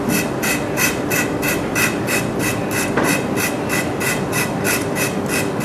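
Nail file rasping down the sides of a new leather cue tip in quick, even strokes, about four a second, as the excess leather is dressed away from the tip.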